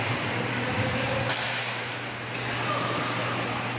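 Ice hockey game noise in a rink: a constant hiss over a steady low hum, broken by one sharp knock about one and a half seconds in.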